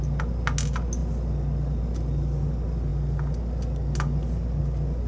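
Small, light clicks of lock pins and springs being set down one by one in a plastic pin tray. A quick cluster of clicks comes about half a second in, then single clicks every second or so, over a low steady hum.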